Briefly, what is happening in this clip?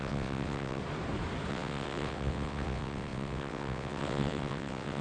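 Sea waves washing against rocks, with wind buffeting the microphone.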